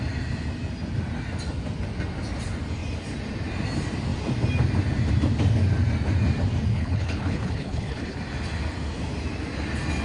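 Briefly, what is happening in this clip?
Intermodal freight train cars rolling past: a steady rumble of wheels on rail that swells and eases as the cars go by, with scattered clicks.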